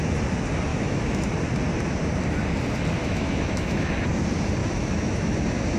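Steady rushing outdoor noise, wind on the microphone, even and unbroken, with no distinct knocks or calls standing out.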